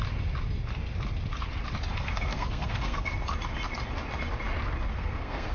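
Horse's hooves clip-clopping on asphalt as it pulls a carriage, a few irregular clacks a second, over a steady rumble of wind on the microphone.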